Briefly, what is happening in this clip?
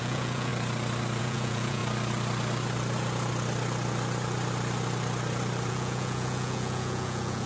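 Wood-Mizer LT28 portable band sawmill running steadily, its engine-driven band blade sawing lengthwise through a log to cut one-inch siding boards.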